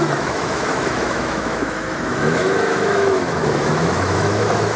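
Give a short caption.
Lada Niva's engine revving hard and unevenly, its pitch rising and falling, as the car sits stuck with its wheels spinning in deep swamp mud.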